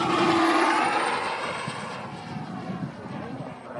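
Wemotec electric ducted-fan impeller of a speed model plane making a high-speed pass: a rush of fan noise swells to its loudest about half a second in and then fades away, with a high whine dropping in pitch as the plane goes by.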